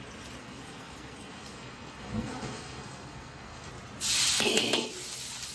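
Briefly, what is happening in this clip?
Oil bubbling in a wok over a gas burner.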